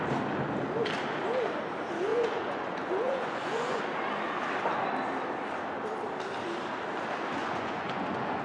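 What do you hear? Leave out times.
Ice hockey game in play: skates scraping, sticks clacking and the puck thudding against the boards in scattered sharp knocks.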